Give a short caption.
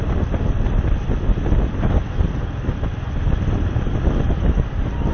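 Wind buffeting the microphone of a moving Cagiva Navigator motorcycle, over the bike's running and road noise.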